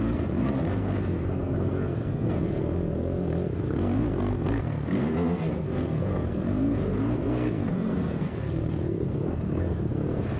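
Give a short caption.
Yamaha YFZ450 race quad's single-cylinder four-stroke engine under hard racing throttle, the revs rising and falling over and over as it is opened up and backed off through the corners and straights.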